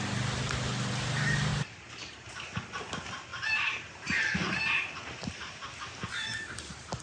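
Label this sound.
chicken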